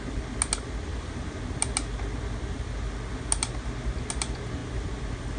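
Four faint computer mouse clicks, each a quick double tick as the button is pressed and released, opening the Apple menu, over a low steady hum.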